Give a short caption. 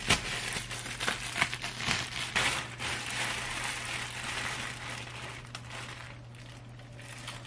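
Thin plastic bags crinkling and rustling as bagged cabbage kimchi is lifted out of a shopping bag and squeezed from its plastic bag into a glass container.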